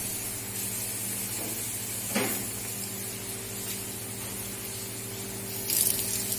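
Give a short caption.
Steady low hum of a commercial kitchen around a pot of oil heating on a gas range.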